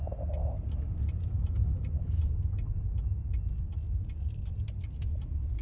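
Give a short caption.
Freight train rolling slowly past, heard from inside a car: a low rumble with scattered clicks and clanks of wheels and cars.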